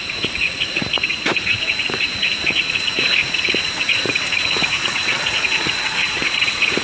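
Crickets and other night insects chirping densely over a steady high drone, with irregular footsteps on a dirt track.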